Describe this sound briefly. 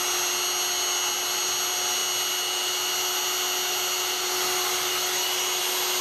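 A brushless DC motor being spun as a generator by a power tool, giving a steady high whine.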